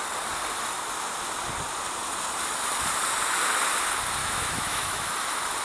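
Wind rumbling on the microphone in low gusts over a steady hiss of surf on the shore.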